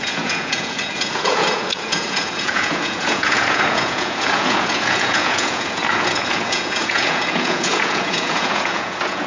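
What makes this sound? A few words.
chains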